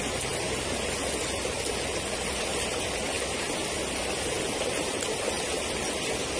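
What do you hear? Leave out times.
Forest stream flowing steadily, a constant rush of water.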